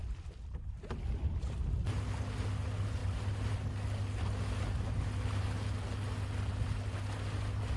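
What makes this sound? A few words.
outboard motor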